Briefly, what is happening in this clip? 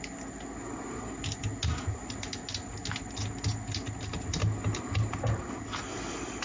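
Light, irregular clicks and small knocks of hand work on a cassette tape transport.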